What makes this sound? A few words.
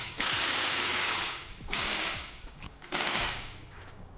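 impact wrench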